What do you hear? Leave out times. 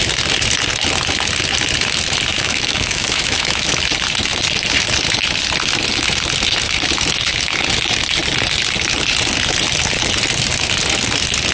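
Steady rain falling: an even hiss with many separate drop ticks scattered through it.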